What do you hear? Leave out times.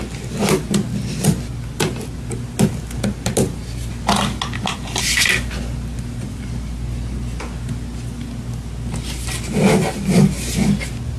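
Small neodymium magnet balls clicking and snapping together as they are handled and pressed into place, in two irregular runs of sharp clicks with a quiet stretch between, over a faint steady hum.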